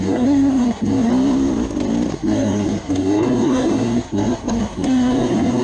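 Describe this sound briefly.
Beta RR enduro motorcycle engine heard on board, revving up and down constantly under hard throttle on a rough dirt trail, with occasional knocks from the bike over the ground.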